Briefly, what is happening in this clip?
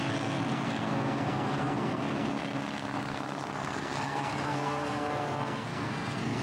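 A pack of stock cars racing on an oval track: many engines running hard together as a continuous drone of overlapping engine notes that rise and fall a little as cars pass.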